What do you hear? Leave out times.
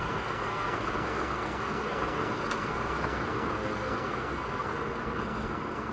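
Kei truck driving on the road, heard from inside the cab: a steady drone of engine and tyre noise.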